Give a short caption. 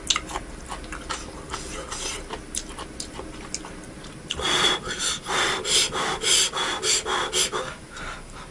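A person eating ramen noodles.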